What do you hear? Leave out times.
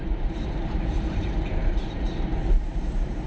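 Steady road noise inside a moving car's cabin, driving through a road tunnel: a low, even rumble of tyres and engine.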